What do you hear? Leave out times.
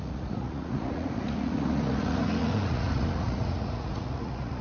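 City street traffic passing.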